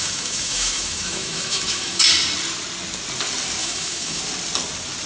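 Pieces of liver and heart sizzling over glowing charcoal on a wire grilling basket, being half-cooked before cutting. There is one sharp click about two seconds in.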